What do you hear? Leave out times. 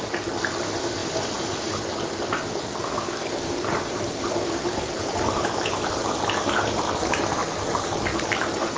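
Coconut-milk curry simmering gently in a wok, a faint steady bubbling, with occasional soft clicks and scrapes of a silicone spatula stirring through it.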